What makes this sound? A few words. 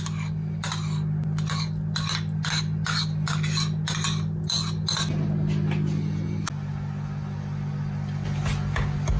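spoon and bowl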